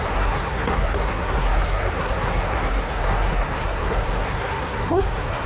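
Steady splashing of a small waterfall pouring into a garden pond. About five seconds in comes one short rising call.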